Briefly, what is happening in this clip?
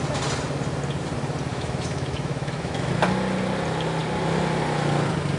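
An engine running nearby.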